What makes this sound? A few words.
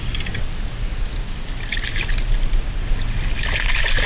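water splash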